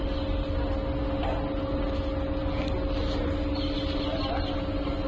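A steady mechanical hum: two held tones over a constant low rumble, with no clear change.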